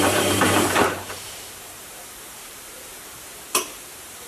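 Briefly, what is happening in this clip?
Aldi front-load washing machine in its wash stage: the drum motor hums steadily as the drum turns, with water sloshing and wet clothes tumbling.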